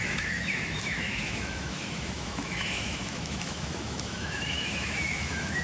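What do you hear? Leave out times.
Short, high chirping calls repeating at irregular intervals over a steady low background hum.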